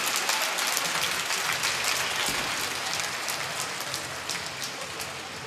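Audience applauding in an indoor riding hall, a dense patter of clapping that slowly dies down.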